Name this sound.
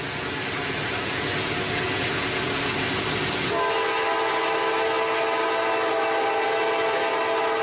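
freight train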